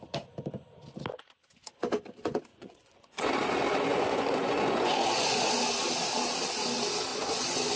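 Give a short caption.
Light knocks of small wooden log slices being handled.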